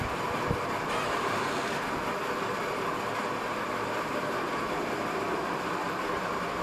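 Steady rushing room noise picked up by the camera's microphone, with a single thump a little under half a second in.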